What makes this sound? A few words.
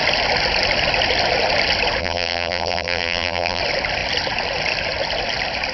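running water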